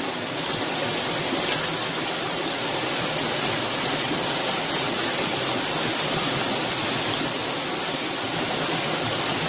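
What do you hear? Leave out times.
Steady rush of flowing river water, with a high, pulsing insect trill over it and a few faint clicks.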